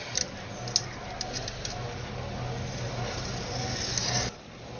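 A few light metallic clicks and taps as a rough-forged 52100 bearing-steel blade is handled and set down on a steel plate, over a low steady hum.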